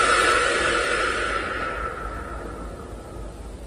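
A woman's long, slow exhalation out through pursed lips: a soft breathy hiss with a faint whistle, fading away over about three and a half seconds.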